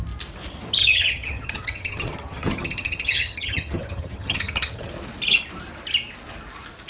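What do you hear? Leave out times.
A flock of budgerigars chirping and chattering.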